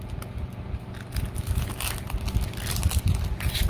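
Thin clear plastic cake tray crinkling and clicking close to the microphone, handled while someone chews a mouthful of Bakewell slice.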